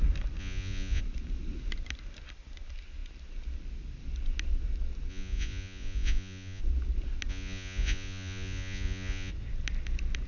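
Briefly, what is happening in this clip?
Wind buffeting a GoPro microphone during a snowboard run: a heavy, steady low rumble with the hiss of the board sliding over snow, and scattered sharp ticks throughout.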